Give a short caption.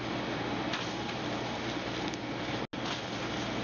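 Steady engine and traffic noise, a continuous low hum under a loud even rush, with a few faint clicks.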